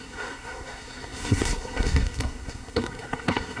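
A basketball on an outdoor asphalt court: a few scattered thuds and scuffs, the sharpest about three and a half seconds in.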